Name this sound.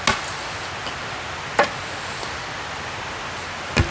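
axe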